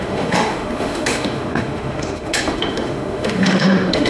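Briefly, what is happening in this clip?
Manual single-punch tablet press being cranked by hand.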